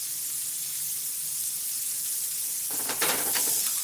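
Halved endives searing in butter in a frying pan, with a steady sizzle. About three seconds in there is a brief clatter.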